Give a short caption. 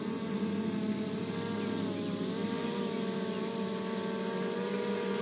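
Autel X-Star Premium quadcopter's propellers buzzing in a hover, the pitch wavering as the motors adjust.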